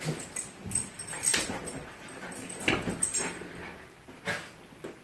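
Dog whimpering with excitement while waiting for a toy, with a few soft short knocks or rustles.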